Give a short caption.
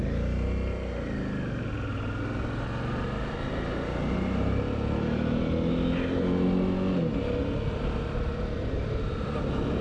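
2009 Suzuki DL650 V-Strom's V-twin engine running.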